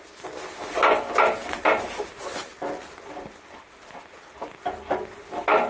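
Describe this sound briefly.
Irregular metal knocks, clicks and rubbing from a hinged anode rod and its brass-capped steel nipple fitting being handled and threaded by hand into the top port of an electric water heater, with a few sharper clanks along the way.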